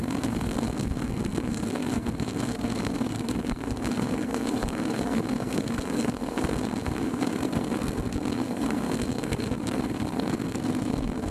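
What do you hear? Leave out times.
Steady rush of wind on the microphone mixed with tyre and road noise from riding a road bike at speed, unbroken throughout.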